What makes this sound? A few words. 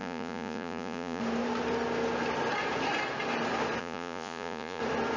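excavator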